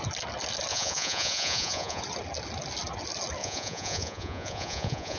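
Soft outdoor ambience at a lakeshore: a faint hiss that eases after the first two seconds, with light wind rumbling on the microphone now and then.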